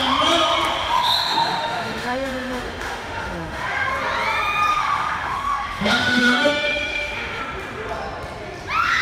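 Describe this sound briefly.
Basketball game on an indoor hardwood court: a ball bouncing, with players and spectators shouting and cheering throughout.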